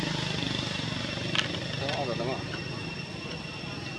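A motor engine running at a steady idle, a low pulsing hum, with a short burst of a person's voice about two seconds in and a sharp click shortly before it.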